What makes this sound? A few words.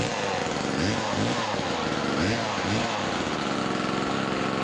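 chainsaw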